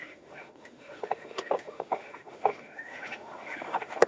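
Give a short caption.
Small handling sounds of a phone repair: scattered sharp clicks and taps.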